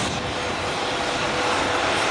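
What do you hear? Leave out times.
A Boeing 737's twin turbofan engines at takeoff thrust as the airliner rolls down the runway, lifts off and climbs away.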